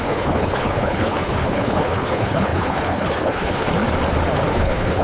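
Steady rushing and splashing of water pouring from a pipe outlet into a concrete farm water tank, running over hands cupped under the stream.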